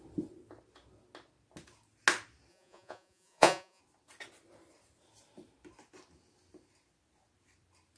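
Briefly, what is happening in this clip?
Kitchen handling sounds from metal measuring spoons, spice containers and a plastic dish on a counter.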